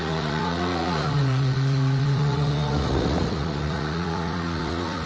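Mk4 VW Golf's engine and exhaust heard from inside the car while driving: the revs climb for about a second, drop sharply, then hold a steady drone, falling again at the very end.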